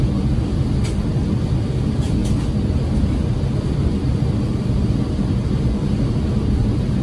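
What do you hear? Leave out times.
Steady low rumble inside the cabin of an Airbus A350-900 taxiing on the ground, from its engines at low thrust and the aircraft rolling.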